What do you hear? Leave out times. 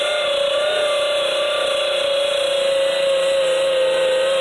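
Air-powered eraser-wheel tool running with a steady high whine as it strips vinyl decals off a school bus's steel side panel. The pitch sags slowly as the wheel works against the panel.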